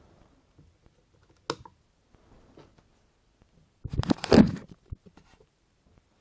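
Phone being handled and repositioned on a bed: a sharp tap about one and a half seconds in, then a loud burst of rubbing and knocking against the microphone about four seconds in, lasting under a second.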